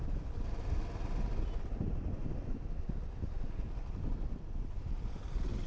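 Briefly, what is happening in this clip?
Motorcycle riding along at road speed: the engine running under heavy wind buffeting on the microphone.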